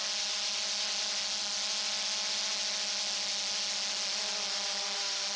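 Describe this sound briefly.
DJI Phantom 2 quadcopter's motors and propellers running steadily as it hovers, heard from on board as a loud whine of several steady tones over a strong high hiss.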